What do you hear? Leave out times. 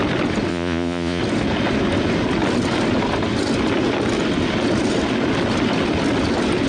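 DN iceboat under sail at speed: a steady, loud rush and rumble of its steel runners skating over the ice, mixed with wind on the boat-mounted camera, with a constant fine crackle running through it.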